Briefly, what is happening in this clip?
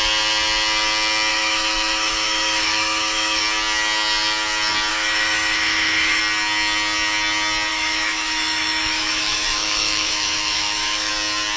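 Electric hair clipper running and cutting hair: a steady motor hum with a hiss from the blades that swells and fades as they pass through the hair.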